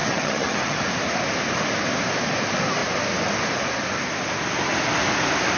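Krka waterfalls cascading over rock ledges into a pool: a steady rush of falling water, a little louder near the end.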